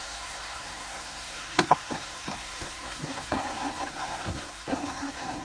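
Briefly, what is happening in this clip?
Masala paste sizzling in oil in a non-stick kadhai while a steel ladle stirs it, knocking and scraping against the pan.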